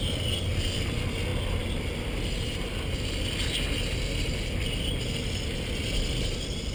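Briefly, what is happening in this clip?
Aerosol can of evaporator coil cleaner hissing as it is sprayed onto the coil, the hiss steady with a few swells.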